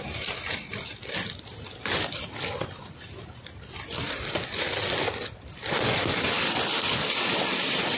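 Dry soil and leaf litter crackling and rustling as sweet potatoes are dug out of the ground by hand, starting about five and a half seconds in; only faint scattered rustles before that.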